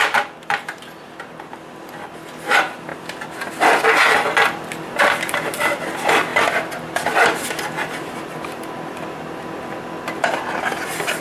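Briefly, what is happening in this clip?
Hard plastic scale-model parts being handled and test-fitted: an LED light bar and its plastic base pressed onto a plastic truck-cab roof, with irregular small clicks, taps and rubbing.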